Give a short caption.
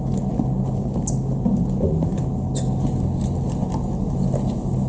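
Flat mop being pushed across a glossy tile floor: a soft swishing with scattered short, sharp squeaks, over a steady low hum.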